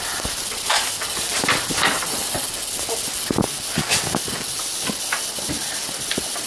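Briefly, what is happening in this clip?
Cupboard doors opening and a child searching the shelves: scattered light knocks, clicks and rustles.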